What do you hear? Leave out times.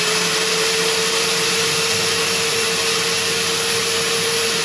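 Scheppach portable band saw starting up and cutting through a thin aluminium profile.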